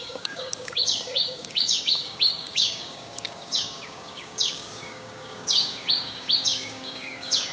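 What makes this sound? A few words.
bird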